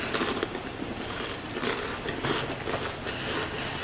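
A person chewing a mouthful of garlic bread, with soft, irregular crunching.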